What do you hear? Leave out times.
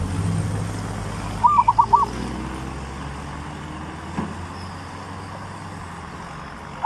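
Zebra dove cooing.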